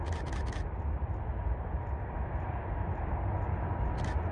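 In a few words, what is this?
camera shutter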